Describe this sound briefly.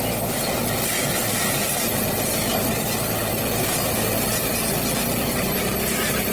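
Tracked armoured vehicles running, with engine noise and the clatter of the tracks.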